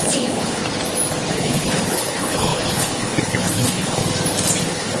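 A series of six thin, very high-pitched squeaks, each ending in a quick downward drop, over a steady background hum.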